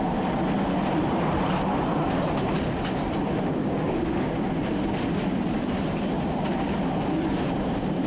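Passenger train running at speed, heard from an open carriage doorway: a loud, steady rumble of wheels on rails with occasional clacks over the rail joints.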